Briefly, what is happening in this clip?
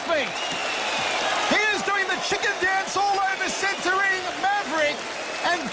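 A man's voice talking over steady arena crowd noise.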